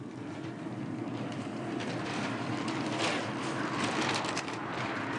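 Wind buffeting the microphone: a steady rushing rumble that slowly grows louder, with a few light clicks and knocks from handling a tray around three to five seconds in.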